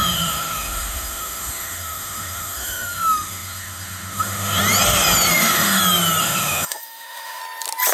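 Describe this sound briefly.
AEG JetMaxx vacuum cleaner motor spinning up as its power regulator is turned up and running at high speed with a whine.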